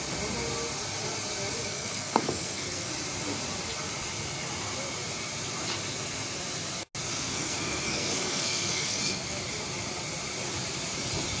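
Gravity-feed air spray gun hissing steadily as it sprays enamel undercoat. The sound cuts out completely for a moment a little past halfway.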